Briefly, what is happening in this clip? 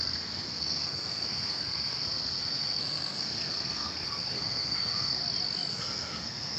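Steady, high-pitched insect chorus: an unbroken trill that keeps on without pause.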